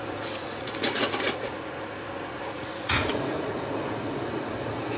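Small clicks and rattles of objects being handled, with one sharp knock about three seconds in and a few light clicks near the end.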